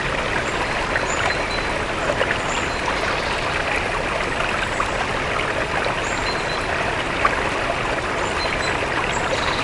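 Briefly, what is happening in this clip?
Fountain water splashing and trickling steadily into its basin, an even, unbroken patter of falling water.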